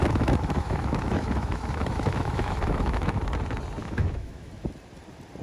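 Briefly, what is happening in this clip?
Strong wind near a tornado buffeting the microphone, with rain.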